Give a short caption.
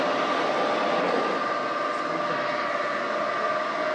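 SAJO MC 500 horizontal machining center running: a steady mechanical whine with a couple of clear tones.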